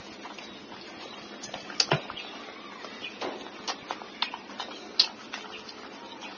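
Puppies suckling from their mother: faint, irregular wet sucking and smacking clicks, a few sharper ones standing out.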